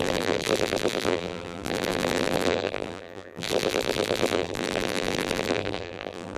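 Automatic machine-gun fire in four long bursts of rapid shots, with short pauses between them.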